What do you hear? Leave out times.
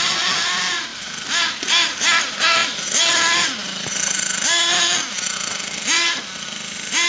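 Nitro RC monster truck's small two-stroke glow-fuel engine revving, its pitch rising and falling with the throttle.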